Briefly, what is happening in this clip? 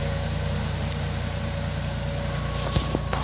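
Small Shire compact tractor's engine running steadily a short way off as it drags a felled tree.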